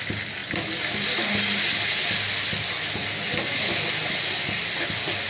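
Chopped small onions and tomatoes sizzling steadily in hot oil in a pan, with a spoon stirring them and clicking against the pan now and then.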